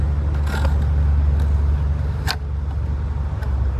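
A steady low mechanical rumble, like a running engine, with a single sharp click about two seconds in.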